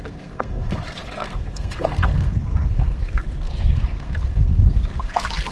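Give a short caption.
Scattered light knocks and clicks aboard a fishing kayak, over a low rumble.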